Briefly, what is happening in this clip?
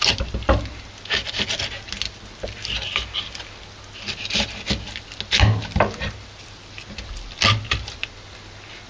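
Kitchen knife filleting a horse mackerel into three pieces on a cutting board: scraping and rubbing as the blade is drawn along the backbone.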